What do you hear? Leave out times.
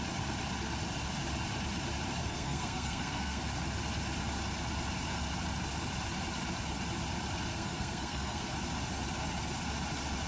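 Threshing machine running steadily under load as grain bundles are fed in, belt-driven by a 1913 Aultman Taylor steam tractor. A constant loud mechanical whir with no breaks.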